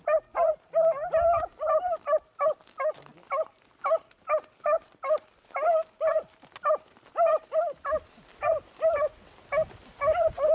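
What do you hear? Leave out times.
Beagles baying on a rabbit's trail.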